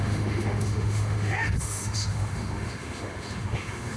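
Indistinct, low-level talking over a steady low hum, with a short rising call about halfway through and faint high chirps later on.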